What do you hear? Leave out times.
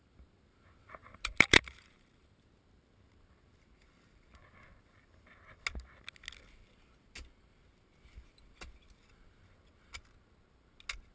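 Ice axe picks striking and scraping frozen waterfall ice as a climber swings and plants the tools, in scattered sharp hits with short crunching bursts.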